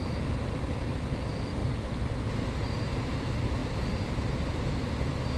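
Steady low rumble and hiss of outdoor background noise, with a faint short high chirp repeating about every second and a quarter.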